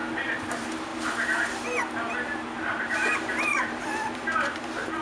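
Four-week-old rat terrier puppies whining and squeaking, many short cries that rise and fall in pitch, several overlapping, over a steady low hum.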